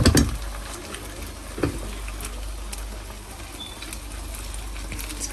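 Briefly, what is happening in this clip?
A few knocks and small clicks.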